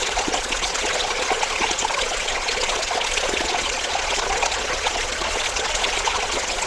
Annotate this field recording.
surely, this newly discovered ancient Artmaniskis mound becomes my favourite place. it is unreachable by cars, so for this reason it is somekind "in wilderness"